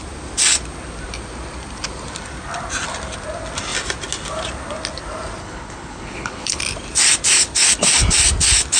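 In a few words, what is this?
spray can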